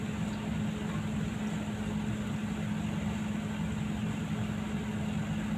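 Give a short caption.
A steady, even mechanical hum.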